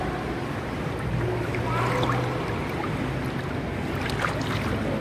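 Indoor swimming pool ambience: a steady wash of water noise around the floating swimmer, with a few small splashes about four seconds in.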